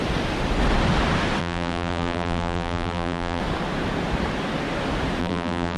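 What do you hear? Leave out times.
Steady rushing of a waterfall on the Skógá river.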